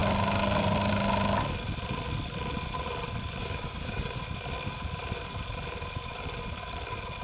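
Old single-phase electric motor running unloaded on a bench with a steady hum. It is switched off about one and a half seconds in and spins down with an uneven low rumble that slowly fades. It sounds rough, the sign of a worn, unsmooth motor due for replacement.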